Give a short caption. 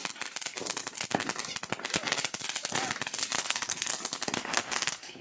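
Firecrackers going off in a rapid, continuous run of sharp, irregular pops and crackles, with voices of a group of people.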